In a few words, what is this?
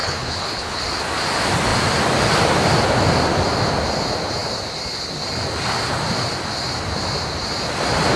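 sea waves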